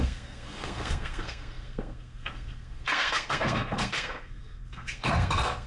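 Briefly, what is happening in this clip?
Handling noises from a hand-pumped grease gun being taken off the motor bearing's grease fitting and set down: a couple of sharp knocks early.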